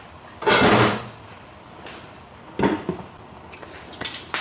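A glass pot lid with a metal rim being set onto a cooking pot to cover it for simmering: a loud clatter about half a second in, then a sharp knock about two and a half seconds in and a few lighter clicks near the end.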